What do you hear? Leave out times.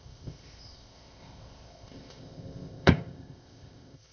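Quick strings of sharp taps from a small hammer striking oak.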